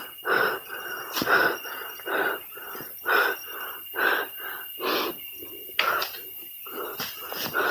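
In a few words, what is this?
breathing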